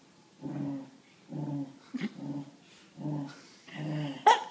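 Wheaten terrier growling in a run of short rumbles, a little more than one a second, in play while being teased. About four and a half seconds in comes one short, sharp, loud sound.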